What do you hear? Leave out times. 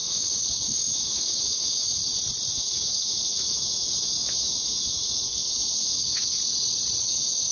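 Wind buffeting the phone's microphone in uneven low rumbling gusts, over a steady high-pitched drone of insects in the trees.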